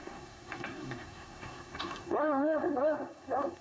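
A spoon clinking lightly against a glass caviar dish, then a loud wavering, whine-like vocal sound of several rising and falling notes, ending in one short note.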